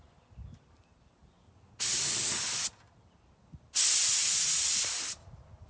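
Compressed-air paint spray gun with a gravity-feed cup, triggered in two short bursts of hiss, about a second and then about a second and a half long, as it sprays paint onto bolts.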